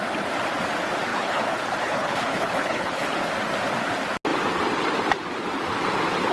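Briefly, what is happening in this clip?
Steady rushing of a shallow rocky stream spilling over a small waterfall.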